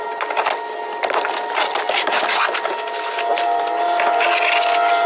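Rotted, carpet-covered wooden strip being pried loose and dragged up from a pontoon boat deck: scattered scrapes, cracks and knocks, the loudest about a second in. A faint steady hum runs underneath.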